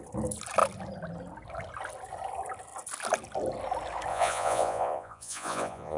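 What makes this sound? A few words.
paddling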